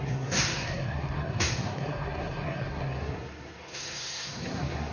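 Low steady hum of an idling vehicle engine, with two short bursts of hiss about half a second and one and a half seconds in, and a longer hiss about four seconds in.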